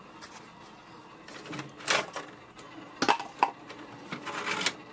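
Plastic paper input tray of an HP OfficeJet Pro 8028 printer being handled: scattered clicks and scrapes, a scrape about two seconds in, sharp clicks a little after three seconds and more scraping about a second later.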